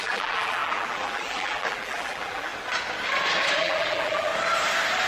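Ice hockey skates scraping and carving on rink ice, with sharp clacks of sticks and puck now and then.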